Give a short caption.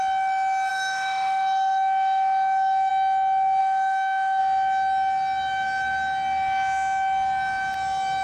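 Federal Signal 2001-SRN rotating outdoor warning siren sounding a steady, unchanging tone, loud throughout, swelling and fading a little as the horn turns.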